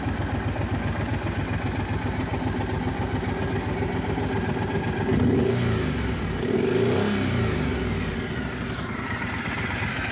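Triumph Thunderbird LT's 1,700 cc parallel-twin engine idling, blipped twice on the throttle about halfway through, the revs rising and dropping back to idle each time.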